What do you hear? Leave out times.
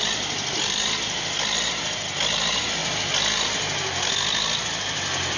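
U-650 farm tractor's four-cylinder diesel engine running with a steady clatter as the tractor drives close by.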